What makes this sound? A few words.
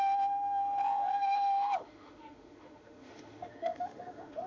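scream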